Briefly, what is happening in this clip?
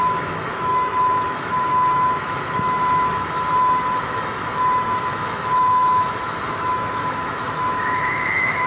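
Volksbus Ayco Orion coach's diesel engine running as the bus reverses out of its bay.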